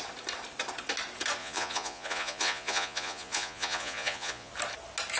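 Quick, irregular clicks and taps of a metal bolt and washers being handled and turned in by hand to fasten a table leg.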